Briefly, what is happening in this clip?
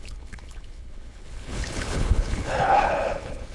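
Handling noise at the water's edge as a landed perch is lifted out: light rustling and clicks of dry reeds.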